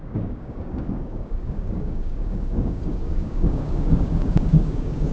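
Low rumble like distant thunder with a hiss of rain, fading in from silence and growing steadily louder.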